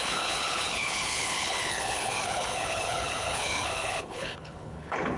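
HYTORC Lithium Series II battery torque wrench running steadily as it tightens a 1-1/4 inch fine-thread nut to 1,250 ft-lbs, its motor pitch slowly falling as the load builds, then stopping about four seconds in. A short noise follows near the end.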